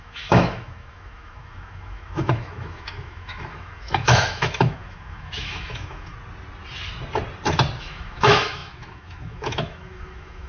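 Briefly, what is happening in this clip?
Hand rivet gun setting pop rivets.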